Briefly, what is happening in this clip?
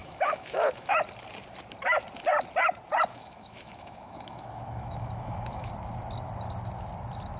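Two beagles baying on a scent trail.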